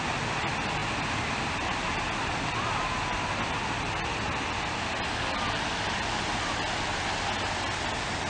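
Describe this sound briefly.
Steady rushing and splashing of an artificial waterfall on a mini golf course, even in level throughout, with faint voices in the background.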